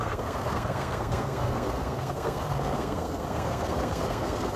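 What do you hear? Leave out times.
Sandrail dune buggy's engine running steadily as it drives over sand dunes, heard from inside the open roll cage.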